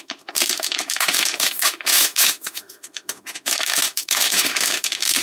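Crinkling and crackling of a shiny anti-static plastic bag being opened and pulled off a hard drive, in irregular bursts with a short lull about three seconds in.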